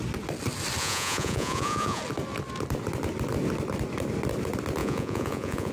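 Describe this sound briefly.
Fireworks display.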